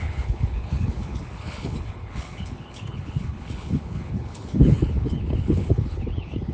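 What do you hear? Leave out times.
Footsteps on mown grass and the handling of a carried phone.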